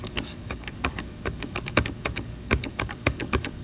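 A run of quick, irregular key taps, about five a second, like someone typing or punching in a calculation.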